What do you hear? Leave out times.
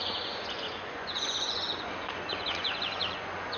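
Birds calling outdoors.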